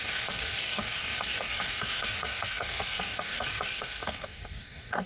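Sausages frying in hot fat in a pan: a steady sizzle with frequent sharp pops and crackles of spitting fat, about three or four a second. The sizzle stops about four seconds in, and a single sharp knock follows near the end.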